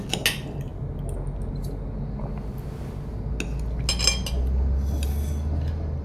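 Cutlery and dishes clinking lightly at a meal: a handful of scattered taps and clinks, one brighter ringing clink about four seconds in, over a low steady hum.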